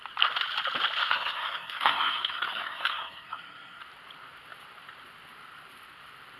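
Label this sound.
fish splashing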